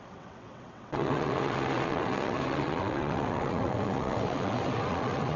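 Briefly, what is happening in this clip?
Hakone Tozan funicular cable car moving through the station: a loud, steady rumble of its wheels on the rails.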